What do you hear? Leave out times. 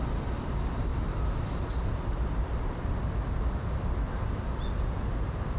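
Outdoor ambience: a steady low rumble with faint, brief high chirps from small birds.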